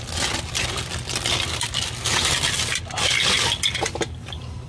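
Light clicks, clinks and rustling as a new power window regulator assembly is handled before it goes into the door.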